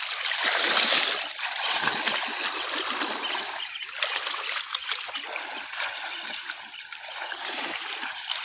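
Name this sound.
water splashing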